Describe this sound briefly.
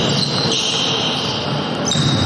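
Basketball bouncing on a wooden sports-hall floor as it is dribbled, with several high-pitched sneaker squeaks on the boards as players move and stop.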